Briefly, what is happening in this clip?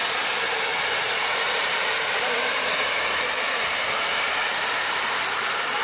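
Steady hiss of steam escaping from steam locomotive No. 850, standing fired up.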